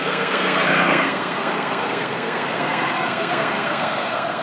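Distant engine drone, swelling about half a second in and then holding steady.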